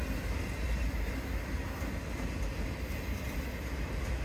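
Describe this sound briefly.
Freight cars of a CSX mixed manifest train rolling past close by: a steady heavy rumble of steel wheels on the rails, with a faint high wheel squeal.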